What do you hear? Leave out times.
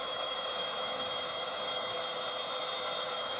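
Makita 36 V cordless drill driving a Jet Winch 40A capstan winch, hoisting a 220 kg log under load.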